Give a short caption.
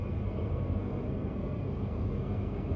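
MTR South Island Line S-Train running, heard from on board: a steady rumble of wheels on rail.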